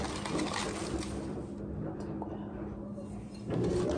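Honeycomb kraft-paper packing wrap crinkling and rustling as it is handled and pulled from a cardboard box, quieter for a couple of seconds in the middle and louder again near the end.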